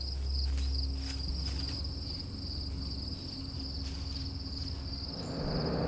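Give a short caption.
A steady chorus of crickets: a high, finely pulsing trill.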